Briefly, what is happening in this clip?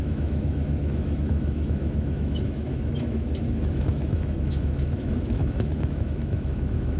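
Log truck's diesel engine running at a steady drone with road rumble, a few faint clicks scattered through.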